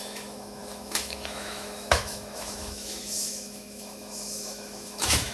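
Hands pulling soft dough apart and shaping it into balls in a metal bowl: quiet handling with a few knocks, one about one and a half seconds in and a louder pair close together near the end, over a faint steady hum.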